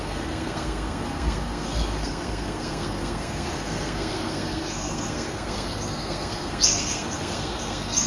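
Reef aquarium equipment running: a steady hum and water-flow noise from the tank's pumps and filtration. Short high chirps come through now and then, with a sharper click about six and a half seconds in and a quick run of clicks near the end.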